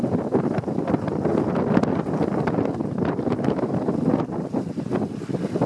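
Wind buffeting the microphone over water rushing and slapping against the hull of a WindRider 16 trimaran sailing through chop. There is a steady rushing noise with frequent short splashes of spray.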